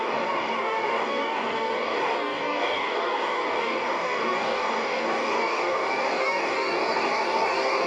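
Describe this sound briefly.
Model Class 41 Warship diesel sound from a DCC sound decoder, played through the loco's small onboard speaker.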